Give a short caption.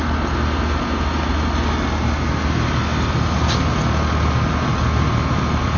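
Steady wind blowing, with a low rumble throughout and a few faint ticks, as the first light rain of a thunderstorm falls.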